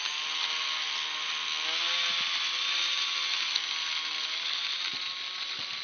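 Electric motor and propeller of a homemade foam RC airplane whining under throttle as the plane taxis away on its takeoff run. The pitch drops briefly at the start, then holds, and the sound fades as the plane moves off.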